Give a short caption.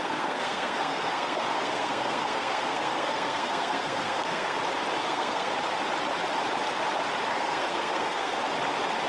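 Fast-flowing forest stream running over stones in a steady, unbroken rush of water.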